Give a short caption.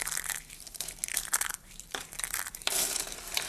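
Dry soap shavings and curls crunching and crackling as they are squeezed and crushed in the fists.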